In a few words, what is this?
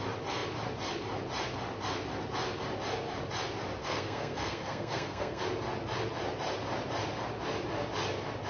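scrubbing brush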